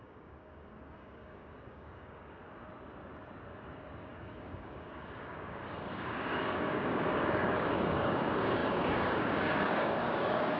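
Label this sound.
jet airliner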